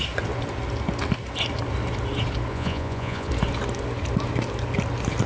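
Mother cat licking and chewing at the afterbirth of a newborn kitten: faint, irregular wet clicks.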